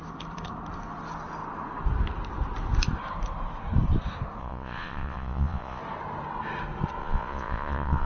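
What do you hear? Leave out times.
Metal climbing gear clinking and rattling, with scrapes of hands on granite during a crack climb, over a steady background hum.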